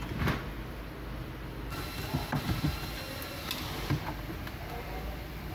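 Scattered knocks and clicks from handling parts in a car during a stereo install, the loudest about two and a half seconds in, over a steady low hum.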